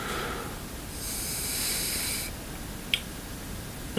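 A long breath out through the nose close to the microphone, starting about a second in and lasting a little over a second, with a single faint click about three seconds in.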